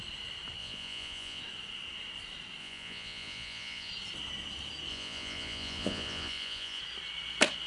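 Steady high drone of insects, with a dull thud about five and a half seconds in and a sharper knock near the end as wooden log rounds are handled and set down.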